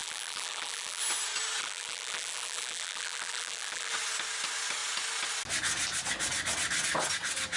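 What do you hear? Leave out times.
Angle grinder with a sanding disc running against the steel knife blade, a steady motor whine with a gritty rubbing.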